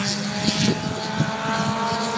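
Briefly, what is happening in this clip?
Saab 93F's three-cylinder two-stroke engine running on the track.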